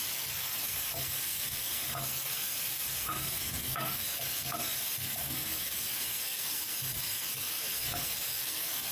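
Steady sizzle of tomato, garlic and onion frying in a pan, with a few sharp knife chops on a wooden cutting board as chayote is diced, most in the first half and one near the end.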